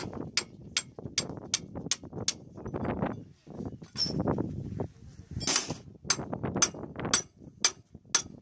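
Sharp, ringing metal-on-metal taps from hand tools working on a stripped-down diesel engine, about two or three a second, in two runs with a pause of a few seconds between them.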